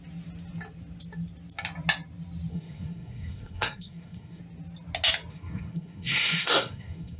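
Glass beer bottle handled with a few light clicks and taps, then a short loud hiss as the crown cap comes off, a little over five and a half seconds in.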